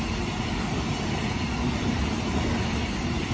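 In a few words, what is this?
freight train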